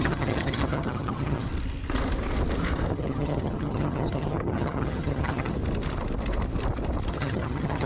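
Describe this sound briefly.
Wind rushing over a mountain biker's camera microphone, with the bike's tyres rolling over a dirt trail and short knocks from bumps.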